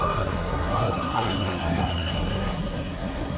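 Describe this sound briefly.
Street ambience: a steady low rumble of road traffic, with indistinct voices in the background.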